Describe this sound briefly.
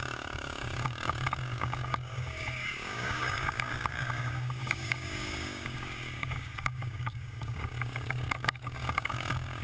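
Mini motorcycle's engine heard from a camera on the bike, revving up and falling back again and again as it accelerates and slows.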